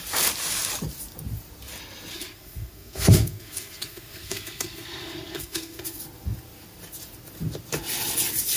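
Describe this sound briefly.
Kitchen handling sounds of dough and utensils being worked: scattered rubbing and rustling.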